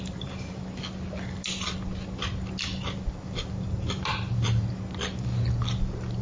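Close-up chewing and biting of grilled seasoned ranchera beef, with a few sharp mouth clicks and crunches spread through, over a faint steady low hum.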